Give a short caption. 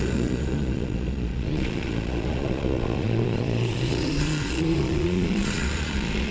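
Big-turbo Mk7 Volkswagen Golf R's 2.0-litre turbocharged four-cylinder driven hard around autocross cones. The engine note climbs and drops again and again as it accelerates, shifts and lifts off, with a high whistle rising and falling over it.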